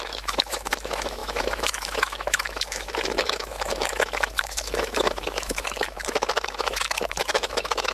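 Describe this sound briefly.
Mukbang eating sounds of palak paneer and rice played back sped up: a dense, continuous run of fast wet chewing and mouth smacks, with fingers squelching through the gravy-soaked rice.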